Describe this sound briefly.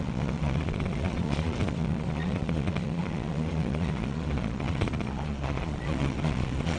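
Jōmō Electric Railway 700 series electric train (ex-Keio 3000 series) running at speed, heard from inside the car: a steady rumble of wheels on rail with scattered clacks from rail joints.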